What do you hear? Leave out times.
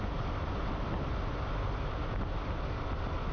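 Steady running noise of a vehicle on the move.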